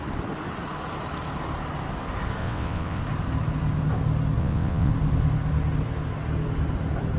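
An engine running steadily at a low idle, a steady hum that grows a little louder about three seconds in.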